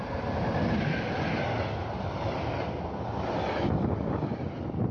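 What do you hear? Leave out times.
Electric-hauled container freight train passing close by.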